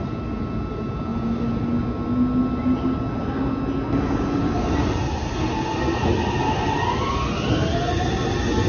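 Meitetsu 2200 series electric train pulling away from the platform. Its inverter-driven traction motors give a whine that rises in pitch as it accelerates, climbing from about six seconds in and levelling off near the end, over a steady low hum.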